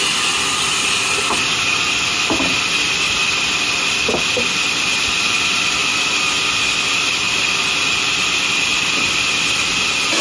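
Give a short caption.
Vertical band saw running steadily with a high whine and hiss as it rips a thick wooden slab.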